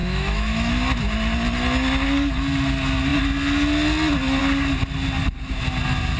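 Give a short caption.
BMW S1000RR inline-four engine heard from an onboard camera with heavy wind rush.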